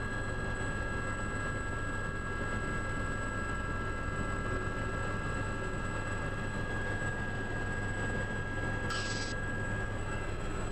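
Aérospatiale Gazelle helicopter in flight, heard from its cabin: the steady whine of its turboshaft engine over the low, constant drone of the rotor.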